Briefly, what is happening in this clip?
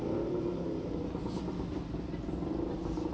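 Street traffic: motor vehicle engines running, a steady low rumble.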